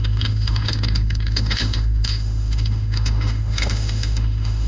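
Light metallic clicks and clinks of a steel fishing-rod holder being handled, its pin and clamp parts knocking together, with a sharper click a little under two seconds in. A steady low rumble runs underneath.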